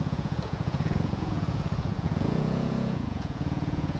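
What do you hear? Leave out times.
Vespa GTS 250 i.e. scooter's single-cylinder four-stroke engine running at idle while nearly stopped in traffic, with a few brief rises in revs as it creeps forward.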